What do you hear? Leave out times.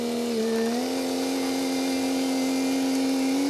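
Caterpillar crawler dozer's diesel engine running steadily at high throttle under load.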